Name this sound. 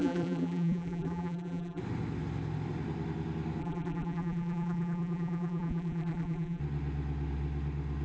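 car engine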